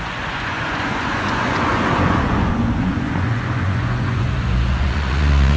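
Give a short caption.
A motor vehicle going by: a swell of road noise.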